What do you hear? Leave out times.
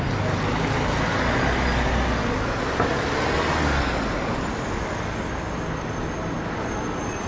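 Street traffic.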